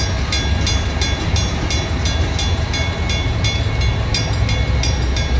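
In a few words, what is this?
crossing bell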